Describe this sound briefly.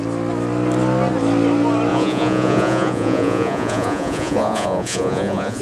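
Several enduro motorcycle engines idling and revving hard, their pitch climbing and dropping again and again as bikes pull away one after another.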